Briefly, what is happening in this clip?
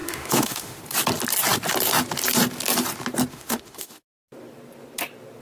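Hands squeezing and kneading slime. First comes a dense crackling from crunchy green foam-bead slime.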